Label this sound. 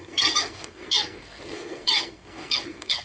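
animal calls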